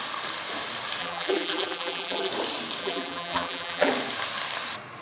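Sliced onions sizzling in oil in a stainless steel kadai on a low flame while a wooden spatula stirs them, with light scraping against the pan and a single knock about four seconds in. The sizzling drops away abruptly near the end.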